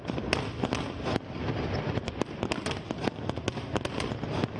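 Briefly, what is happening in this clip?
Fireworks display of aerial shells and fountains: a dense, unbroken stream of sharp cracks and pops that never pauses.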